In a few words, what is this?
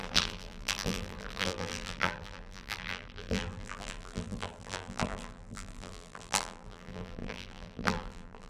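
crawling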